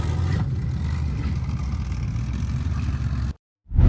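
Tracked armoured vehicle's engine running as it drives hard over a dirt mound, a steady low sound that cuts off suddenly near the end.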